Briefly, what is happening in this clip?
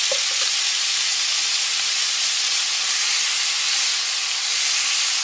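Boneless chicken thighs sizzling in hot olive oil in a cast iron pan. The sizzle is a steady hiss that swells several times as more pieces are laid into the oil.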